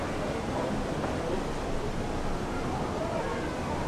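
Steady rushing noise like running water, with indistinct visitors' voices murmuring over it.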